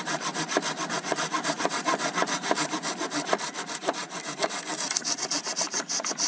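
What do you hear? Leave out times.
Silky Pocketboy folding saw cutting through a thin wooden pole with quick back-and-forth strokes.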